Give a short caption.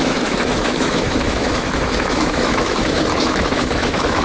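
Mountain bike rolling over a rough trail: steady tyre noise and rattle, thick with small clicks and knocks.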